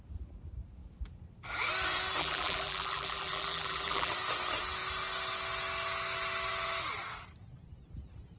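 Cordless battery-powered mini chainsaw running for about six seconds, starting about one and a half seconds in and stopping well before the end. Its motor pitch dips briefly several times as the chain bites into rose bush branches.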